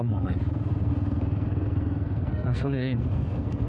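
TVS Apache RTR 160 4V motorcycle's single-cylinder engine running steadily while riding at about 30 km/h.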